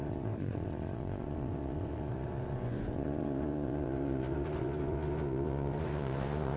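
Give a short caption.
SSR 125cc pit bike's single-cylinder four-stroke engine with an aftermarket exhaust, accelerating hard from a standstill.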